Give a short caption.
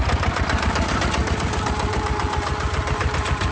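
Two-wheel walking tractor's single-cylinder diesel engine running steadily under load as it pulls a disc plough through wet paddy mud, with a rapid, even chugging.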